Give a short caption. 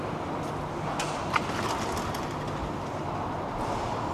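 Subway escalator running: a steady mechanical rumble with a low hum.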